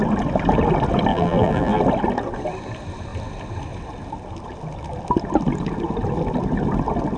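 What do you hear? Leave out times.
Scuba regulator exhaust bubbles underwater.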